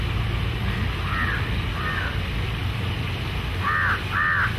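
Crow cawing: two faint caws, then three loud caws about half a second apart near the end, over a low steady rumble.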